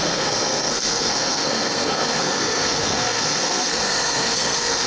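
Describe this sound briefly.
Steady steam hiss from a GWR 57xx pannier tank locomotive, growing slowly louder as it draws its coaches slowly forward.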